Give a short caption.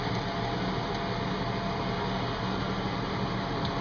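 Steady background hum and hiss, like a fan or appliance running, with a low drone.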